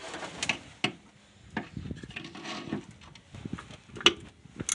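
Hand wrench clinking and scraping on metal while unbolting the master cylinder from the brake booster of a 1976 Ford F-150, in irregular clicks and knocks, with a few sharper ratchet-like clicks near the end.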